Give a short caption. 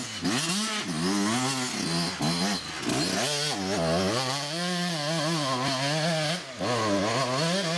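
2003 Kawasaki KX125's single-cylinder two-stroke engine revving hard up and down over and over as the dirt bike climbs a rough hill.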